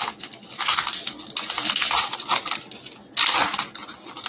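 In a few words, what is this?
card wrapper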